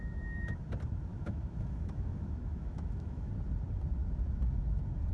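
In-cabin road and engine noise from a 2005 Kia Carnival's V6 on the move, a steady low rumble with a few light clicks. A thin, steady high tone stops about half a second in.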